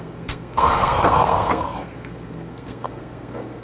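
A small metal shot cup clicks down on the wooden table, then the drinker lets out a loud, raspy exhale of about a second after downing a shot of soju.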